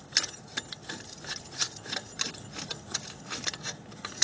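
Light, irregular metallic clicks, a few a second, as the bolts holding a drive-belt auto tensioner are backed out.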